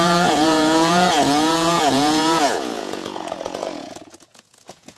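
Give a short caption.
Two-stroke chainsaw cutting into a large tree trunk, its engine pitch wavering as the chain bites under load.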